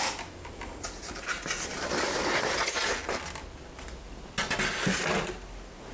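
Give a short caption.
Polystyrene foam packing inserts being handled and lifted out of a cardboard box: irregular scrapes, rubbing and light knocks.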